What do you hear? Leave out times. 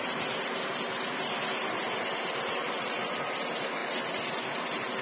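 Lionel O-gauge model freight train running past on three-rail track: a steady rolling rumble of metal wheels on the rails, with a faint high whine.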